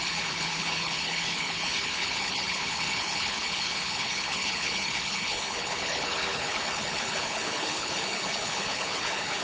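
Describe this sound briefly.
Band sawmill running steadily: machine noise with a constant high whine, unchanging throughout.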